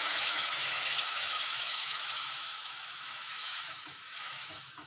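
Semolina roasted in ghee in a hot kadhai sizzling loudly as hot water hits it and is stirred in. The sizzle slowly fades over the last couple of seconds, with a few light knocks of a spatula against the pan near the end.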